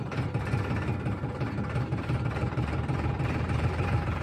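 Farm tractor's diesel engine running as it drives at low speed, a steady throbbing that gets a little louder about half a second in.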